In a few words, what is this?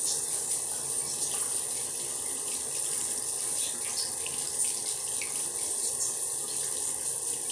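running water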